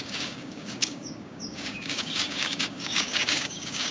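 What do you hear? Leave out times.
A puppy's paws and claws pattering, making an irregular run of light clicks and taps as it moves about.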